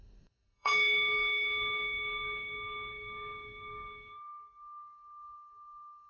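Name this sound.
bell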